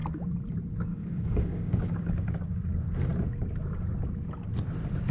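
Wind rumbling on the microphone over a kayak on open water, with faint scattered knocks and splashes.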